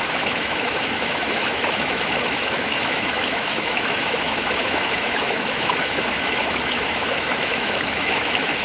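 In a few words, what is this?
stream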